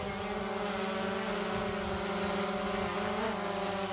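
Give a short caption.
DJI Phantom 2 Vision+ quadcopter hovering close by, its four propellers making a steady buzzing hum with only slight wavers in pitch.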